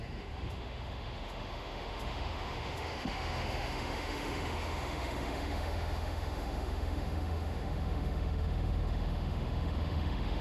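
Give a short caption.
Class 165 Networker Turbo diesel multiple unit at a platform, its underfloor Perkins diesel engines running with a steady low drone.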